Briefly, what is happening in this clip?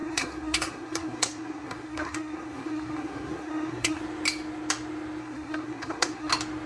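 Metal spoon stirring in a stainless steel pot of boiling soup, knocking and clinking against the pot's sides in a dozen or so irregular sharp clinks, over a steady low hum.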